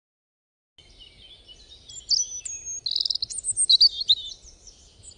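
Songbirds chirping and whistling in a busy morning chorus, many quick, high, sliding notes from several birds at once; it starts about a second in out of silence and grows louder about two seconds in.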